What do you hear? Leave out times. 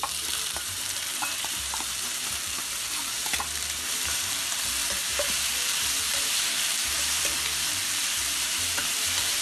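Bean sprouts and deep-fried tofu stir-frying over high heat in a frying pan: steady sizzling as the seasoning sauce goes into the hot pan, with a metal ladle clinking and scraping as it tosses the food.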